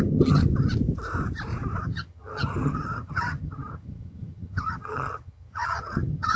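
Chukar partridges calling: runs of short, harsh clucking notes in several bursts, over a steady low rumble.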